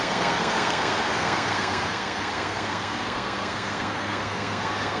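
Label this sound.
ocean waves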